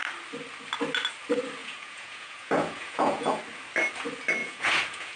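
Kitchen utensils knocking and clinking against a mixer-grinder jar as coconut is put in: a string of light knocks, louder in the second half, some ringing briefly.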